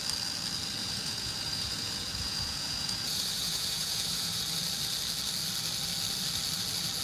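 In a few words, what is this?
small motor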